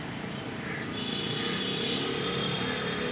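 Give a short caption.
Steady low hum of distant engines.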